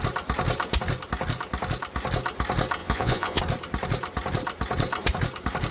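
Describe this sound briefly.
International Type M 3 HP hit-and-miss engine running steadily, a rhythmic clatter of strokes with louder firing beats at uneven intervals. It is running with its crankcase breather stuck.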